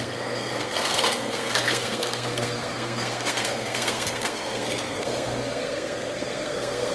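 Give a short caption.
Dirt Devil vacuum cleaner running over a rug, its motor humming steadily. Scattered crunchy crackles and clicks come through as the brush roll picks up small debris.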